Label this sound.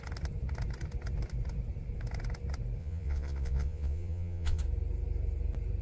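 scan tool buttons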